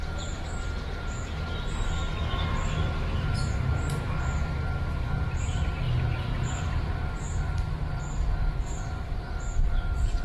Zuanxiang Rd., 頭城鎮城北里 - Next to the railway
Next to the railway, Birdsong, Very hot weather, Traveling by train